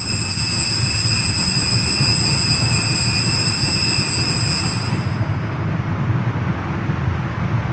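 Altar bell ringing at the elevation of the host: a bright, high ringing of several steady tones that starts suddenly, holds for about five seconds and then dies away.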